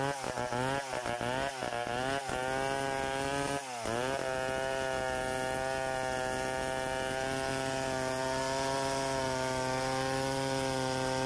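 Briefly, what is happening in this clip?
Stihl 070 two-stroke chainsaw ripping lengthwise through a log in a freehand milling cut.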